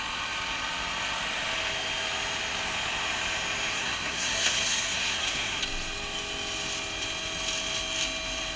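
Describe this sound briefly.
Tractor-driven Shelbourne flail hedge cutter running under a New Holland tractor's engine. The steady drone carries a high whine while the flail head chops grass and reeds.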